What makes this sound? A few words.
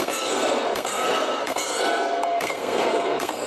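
pistol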